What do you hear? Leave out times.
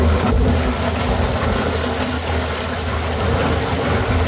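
Water churning and splashing as a submersible pump is test-run in an oil drum, pumping water out through a hose onto gravel. The sound is a steady rush with a low hum underneath.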